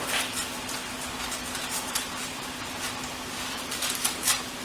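A few faint clicks and light taps of small metal parts handled by gloved hands on an engine, two of them close together near the end, over a steady low hum.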